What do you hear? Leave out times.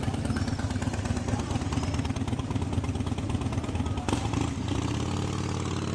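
Harley-Davidson V-twin motorcycle engines running in a low, dense rumble.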